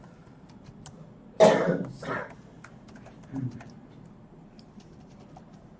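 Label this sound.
cough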